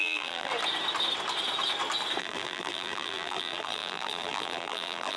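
A horse drawing a tanga cart, its hooves clip-clopping as a run of short, irregular clicks over street noise.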